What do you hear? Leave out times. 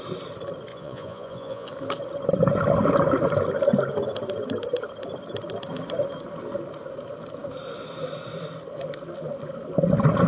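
Scuba diver breathing through a regulator underwater, heard through the camera housing.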